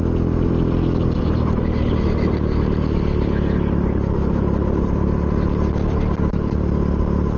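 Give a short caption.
Go-kart engine running steadily at speed, heard close up from on board the kart as it laps the track.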